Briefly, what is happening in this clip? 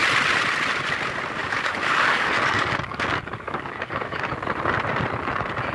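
Heavy wind gusting on the microphone, a rushing noise that rises and falls.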